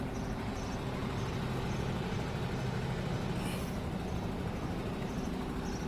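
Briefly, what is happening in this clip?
MAN TGS 32.400 truck's six-cylinder diesel engine idling steadily, heard from inside the cab.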